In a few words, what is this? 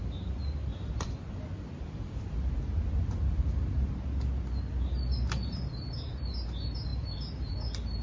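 mattock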